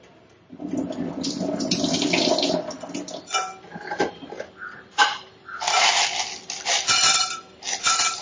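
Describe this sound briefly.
Hot oil in a stainless steel pot sizzling as dal, chillies and seeds go in for a tempering. It comes in irregular loud surges with many short crackling pops.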